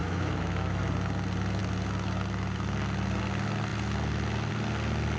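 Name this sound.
propeller airplane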